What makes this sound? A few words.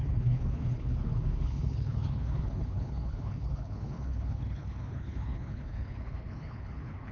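bus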